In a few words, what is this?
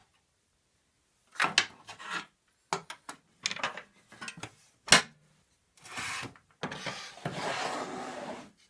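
table saw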